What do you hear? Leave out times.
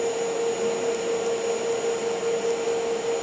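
TIG welding arc burning steadily: an even hiss with a constant hum and a faint high whine, as filler rod is added to the weld.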